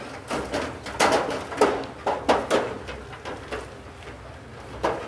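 Sobbing and wailing from a grieving woman, in short, repeated cries of lament.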